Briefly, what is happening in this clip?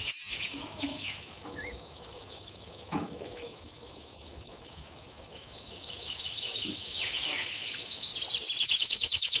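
Budgerigars chirping in fast, trilling runs of repeated high notes, coming in bursts.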